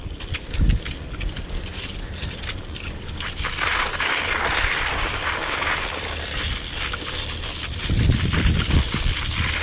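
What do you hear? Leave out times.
Wind buffeting the microphone in irregular low rumbles.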